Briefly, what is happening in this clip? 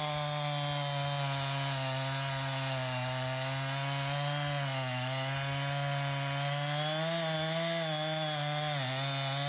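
Two-stroke chainsaw running at high revs while cutting through the trunk of a large ash tree.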